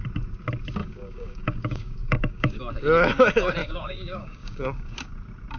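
Crab lift net being handled aboard a small boat at night: a run of sharp knocks and clatter over a low steady rumble, with a voice calling out briefly about halfway through.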